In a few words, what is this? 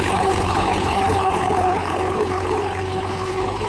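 tractor engine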